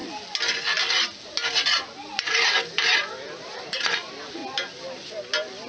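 A metal spoon scraping and stirring sautéing vegetables in a square cast-iron pan over charcoal, in a string of short, repeated strokes, with the vegetables sizzling between them.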